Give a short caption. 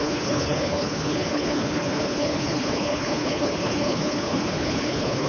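Sugar centrifugal machine running at speed, its basket spinning massecuite to separate the sugar crystals from the molasses. It gives a steady, loud machine noise with a couple of steady humming tones in it.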